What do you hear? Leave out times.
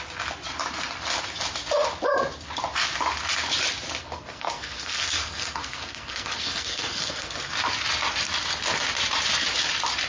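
Bully puppies crunching hard dry kibble from a shared bowl, a dense run of small cracks and clicks as they chew.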